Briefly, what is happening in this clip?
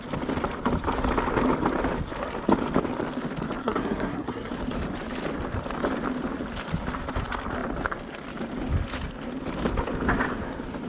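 Yeti SB160 full-suspension mountain bike riding fast down a dry dirt singletrack: a steady rush of tyres on dirt and rough ground, with frequent sharp clicks and rattles from bumps, and tall grass swishing against the bike.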